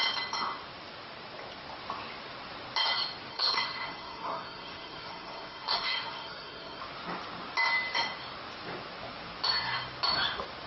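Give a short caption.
A metal spoon clinking against a ceramic dish as someone eats, about nine short ringing chinks at irregular intervals, some in quick pairs.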